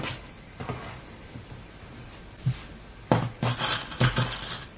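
Hands smoothing and pinning knit jersey fabric on a tabletop: a few short brushes and light taps, then a louder stretch of rough, crackly rustling about three and a half seconds in that lasts a second and a half.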